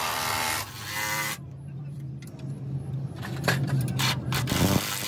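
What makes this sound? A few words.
power tool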